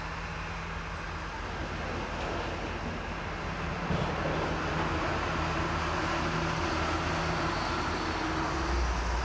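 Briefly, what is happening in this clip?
Diesel-electric freight locomotives running while the train stands: a steady low engine drone.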